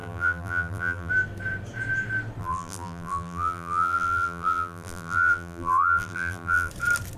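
A person whistling a tune: a string of short notes at about one pitch, a few upward slides, ending on a lower, longer note. Faint crinkles and clicks of plastic-wrapped card packs being handled underneath.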